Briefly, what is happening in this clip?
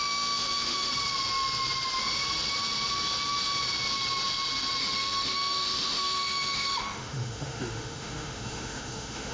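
Powered surgical wire driver spinning a 2 mm Kirschner wire into the ankle bone: a steady high whine with hiss.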